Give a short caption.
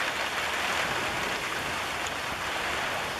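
Steady rain falling on clay tile roofs, a dense even hiss.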